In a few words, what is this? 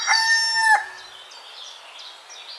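rooster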